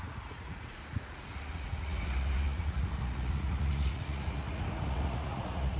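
A heavy truck towing side-tipper trailers drives past close by, its engine and tyres making a low, steady rumble that grows louder about one and a half seconds in.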